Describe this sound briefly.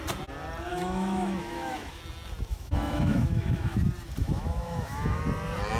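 A herd of black Angus cattle mooing over and over, several animals calling at different pitches, some calls long and curving up and down.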